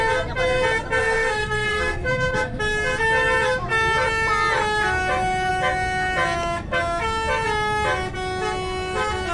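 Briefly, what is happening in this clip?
A continuous tune of held, stepped notes with a horn-like tone, over a low rumble.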